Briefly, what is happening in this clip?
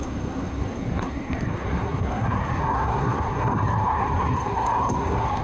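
A dog's collar tags jingling now and then in small scattered clicks, over low handling noise.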